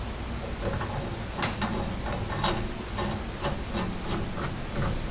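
Ratchet wrench clicking: a series of light, sharp clicks, about two or three a second, starting about half a second in and getting louder.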